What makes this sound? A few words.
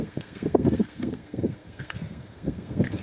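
skis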